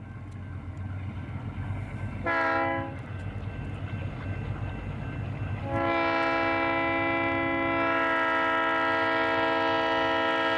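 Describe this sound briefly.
Alco diesel locomotives' multi-note air horn sounding the grade-crossing signal: two long blasts, one short, one long.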